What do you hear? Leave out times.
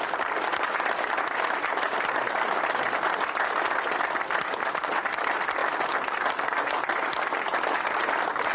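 Large audience applauding steadily and unbroken.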